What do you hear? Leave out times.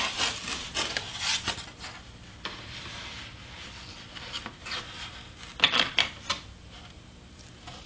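Foam board sheet sliding and rubbing over the paper layers and cutting mat as it is lifted and repositioned, in irregular short scraping bursts with quieter gaps.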